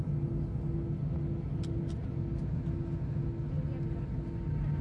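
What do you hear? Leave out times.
Steady low rumble inside an Airbus A319 cabin on the apron after landing, from the idling engines.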